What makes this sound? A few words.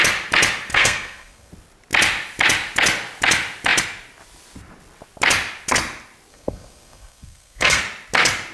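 staple gun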